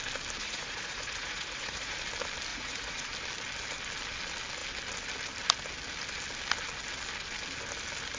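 Beef steak and whole garlic cloves frying in fat in a stainless steel pan: a steady sizzle with fine crackles, and two sharp clicks about five and a half and six and a half seconds in.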